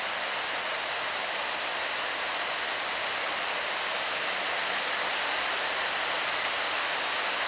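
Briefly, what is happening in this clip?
Many circular looms for woven plastic bags running together: a loud, steady mechanical din, a dense even rush with no clear beat and faint steady whines on top.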